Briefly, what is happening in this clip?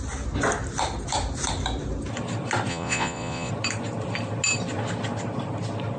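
Metal spoon stirring graham cracker crumbs and melted butter in a glass bowl, with irregular clinks of the spoon against the glass.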